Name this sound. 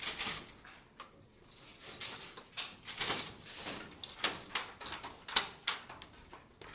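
handloom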